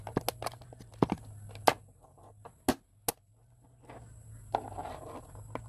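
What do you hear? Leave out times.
Irregular sharp cracks and snaps of crab shells being pried open and broken apart by hand, dozens of crisp clicks at uneven intervals.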